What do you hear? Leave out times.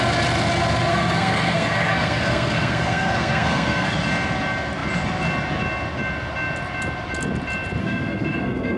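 Freight train of tank cars rolling past with a steady rumble and wheel clatter.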